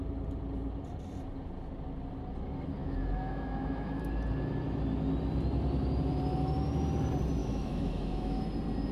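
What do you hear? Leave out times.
MAN Lion's City city bus heard from inside during a ride.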